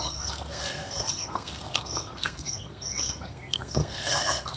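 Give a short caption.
Close-up chewing and lip-smacking of people eating rice and curry with their fingers.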